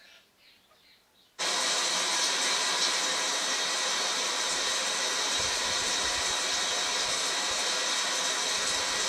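Heavy rain pouring down, a loud steady hiss that starts abruptly about a second in and cuts off near the end.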